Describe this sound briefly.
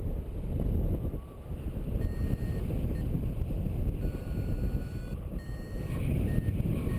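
Wind rushing over the microphone in flight, with a paragliding variometer beeping.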